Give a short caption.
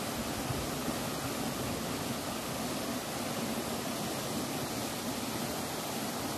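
Two waterfalls pouring down a rock face into a pool: a steady, even rush of falling water.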